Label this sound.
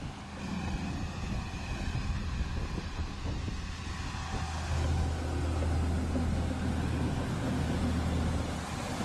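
tractor engine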